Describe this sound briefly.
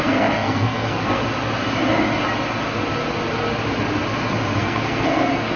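Electric dough kneading machine running, its mixing arm turning dough in the stainless-steel bowl: a steady motor hum with a low drone.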